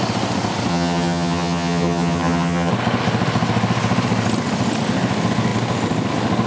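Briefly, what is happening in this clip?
Several dirt bike engines running as the bikes ride through a deep river crossing, with water splashing and spraying.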